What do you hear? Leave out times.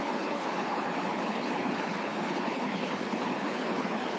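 Rajdhani Express passenger train running through a station at speed without stopping, its coaches' wheels rolling over the rails in a steady loud rush.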